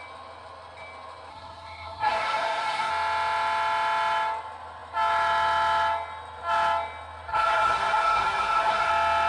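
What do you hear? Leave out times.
HO-scale Southern Pacific diesel locomotive's onboard sound system: the diesel engine running steadily.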